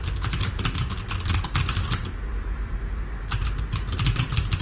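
Typing on a computer keyboard: a fast run of keystrokes, a pause of about a second just after the middle, then another run of keystrokes near the end.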